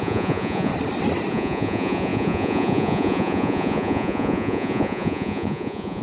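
Wind buffeting the microphone in a steady low rumble, with surf washing onto the beach.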